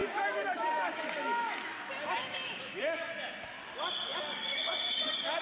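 Several voices shouting at once around a full-contact karate bout, in overlapping rising-and-falling calls, with a few thuds of strikes. From about four seconds in, a steady high tone sounds for over a second.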